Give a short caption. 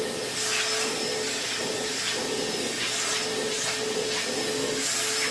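Vacuum cleaner running, its hose nozzle drawn back and forth over fabric sofa cushions to suck up dog hair. A steady whine runs throughout, with a hiss that swells and fades as the nozzle moves over the upholstery.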